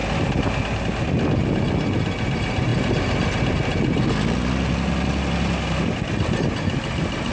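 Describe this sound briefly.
John Deere 4020 tractor's 6.6-litre six-cylinder diesel engine running steadily near idle, its note shifting a few times.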